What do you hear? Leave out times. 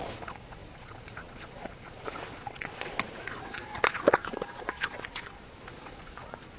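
A dog chewing and crunching dry carob pods.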